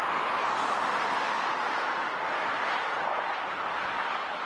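Jet airliner engines passing close by, a loud steady rush of engine noise that eases slightly toward the end.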